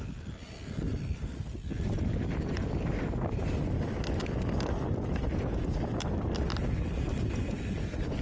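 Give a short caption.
Wind rushing over the action camera's microphone while a Commencal Meta TR29 mountain bike rolls fast down a dirt singletrack, its tyres on the dirt and its parts clattering over bumps in many small clicks and rattles.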